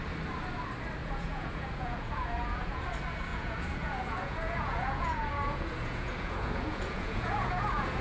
鹽埕區南端里, Kaohsiung City - in Convenience Store
in Convenience Store
Kaohsiung City, Taiwan, 13 May 2014, 20:14